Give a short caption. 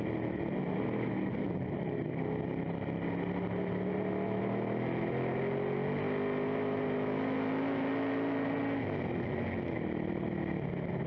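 Dirt-track stock car's engine heard from inside the cockpit at racing speed.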